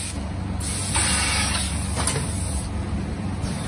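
Vertical powder packing machine running with a steady low drone. About a second in comes a hiss of compressed air lasting under a second, typical of its pneumatic cylinders venting, followed by a light click.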